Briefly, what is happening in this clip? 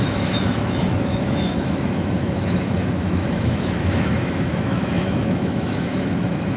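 Double-stack intermodal freight cars of a BNSF container train rolling past, a loud, steady noise of steel wheels running on the rails.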